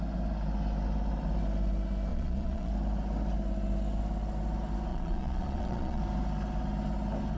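Kubota U35-4 mini excavator's diesel engine running steadily.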